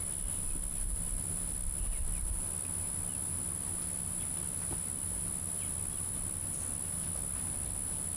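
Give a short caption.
Insects droning in a steady high-pitched buzz.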